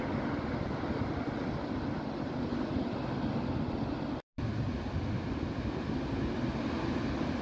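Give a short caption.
Dettifoss, a wide, powerful glacial waterfall, giving a loud, steady, deep rush of falling water.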